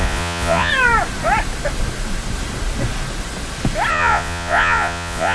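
Black-backed jackal giving repeated high yelping calls, each rising briefly and then falling in pitch: two about half a second in, then three in quick succession near the end. These are alarm calls of a jackal harassing a leopard.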